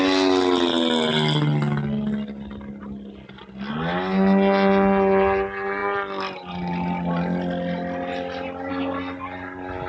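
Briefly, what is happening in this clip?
Engine of a radio-controlled Yak 54 aerobatic model plane in flight, with a pitch that keeps changing.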